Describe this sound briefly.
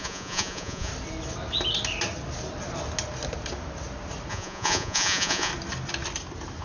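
Bristle brush scrubbing greasy air compressor pump parts in a stainless steel bowl of cleaning liquid: irregular scrubbing strokes with splashing, and metal parts knocking against the bowl.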